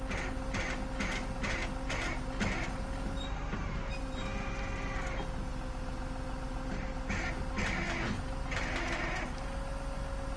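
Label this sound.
truck engine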